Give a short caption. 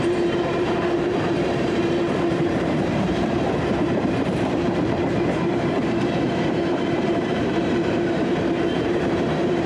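Covered hopper cars of a freight grain train rolling past, their steel wheels running steadily on the rails with a constant hum.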